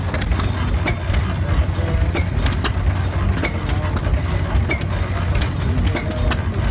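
Antique single-cylinder stationary gas engines with heavy flywheels running, sharp exhaust pops at uneven intervals, about one or two a second, over a steady low rumble.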